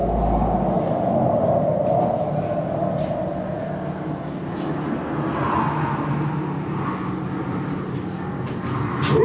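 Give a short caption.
A wintry soundscape played in a dark diorama.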